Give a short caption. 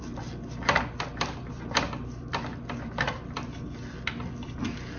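Cutlery clicking and scraping on a plate while eating, in irregular short taps.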